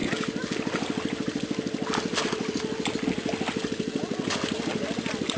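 Small engine running steadily with a rapid, even throb, with a few short splashes as a stick is jabbed into shallow muddy water.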